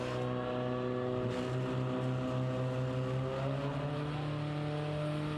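Portable fire pump engines running steadily, feeding the hoses of two lanes whose water jets are spraying at the targets.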